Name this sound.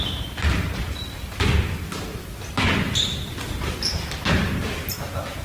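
basketball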